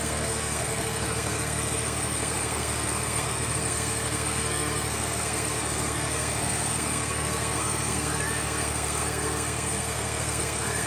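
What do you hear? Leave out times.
Hydraulic car scrap baler machinery running with a steady, unchanging drone.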